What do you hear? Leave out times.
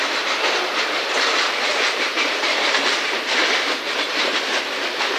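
Freight cars of a passing train (boxcars, a tank car, an autorack) rolling by, steel wheels clicking and clattering over the rail joints in a steady, uneven clickety-clack.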